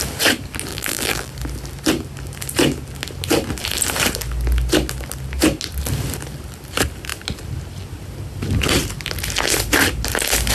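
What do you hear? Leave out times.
Hands squeezing, folding and stretching a mass of glossy slime, making an irregular run of sticky clicks, pops and crackles.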